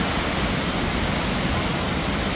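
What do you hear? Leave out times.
Steady rushing of a tall waterfall plunging into a deep gorge, mixed with wind on the microphone.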